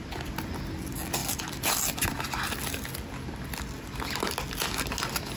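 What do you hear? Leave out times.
Small cardboard blind box being handled and opened.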